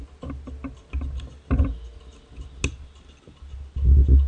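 Handling noise from a camera fixed to a child's tricycle while hands fasten a toddler's seat harness: irregular low thumps and rumbling, loudest near the end, with scattered small clicks and one sharp click about three seconds in.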